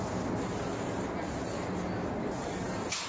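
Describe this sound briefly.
HYVST GS30 pneumatic airless paint sprayer running, a loud steady hiss and hum.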